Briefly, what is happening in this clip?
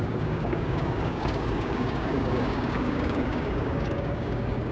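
Steady low mechanical hum under an even background noise, with a few faint taps of footsteps.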